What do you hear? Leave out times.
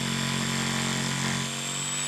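Corded DeWalt jigsaw running and cutting through a board, a continuous saw noise with a high whine that comes and goes.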